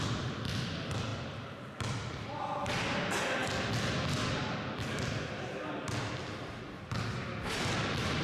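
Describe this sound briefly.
A basketball being dribbled and bounced on a hard gym floor, with repeated thuds through the whole stretch, mixed with players' voices calling out during play.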